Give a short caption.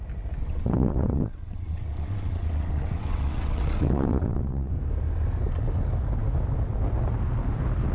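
Wind buffeting the built-in microphone of a helmet-mounted camera over the steady low running of a Honda Grom's small single-cylinder engine.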